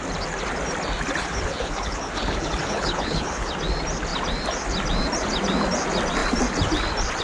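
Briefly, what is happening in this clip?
Small waves lapping and trickling among the shoreline rocks on a calm sea, a steady watery hiss.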